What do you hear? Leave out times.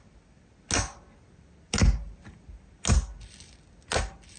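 Slime being squeezed and worked by hand.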